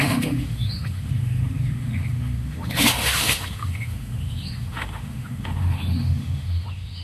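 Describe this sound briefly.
Catfish splashing and swirling at the surface of a shallow muddy pond as they strike at food from a hand. Several sharp splashes come through it.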